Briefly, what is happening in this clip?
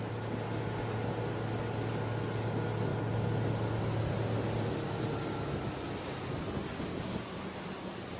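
Boat motor running with wind and water rushing past.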